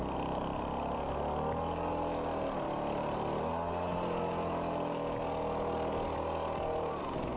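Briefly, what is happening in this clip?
Small gasoline engine of lawn-care equipment running.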